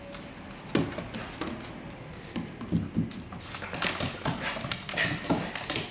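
A Shiba Inu puppy's claws clicking on hardwood floorboards as it bounces around, with its collar tag jingling. The clicks come thick and fast in the second half.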